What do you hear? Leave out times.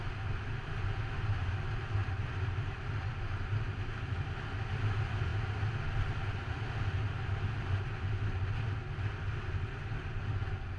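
Motorcycle engine running at a steady cruising speed, with wind rushing over the helmet-mounted microphone.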